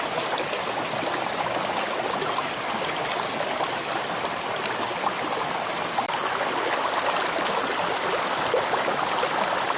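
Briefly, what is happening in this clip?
Steady rushing of running water.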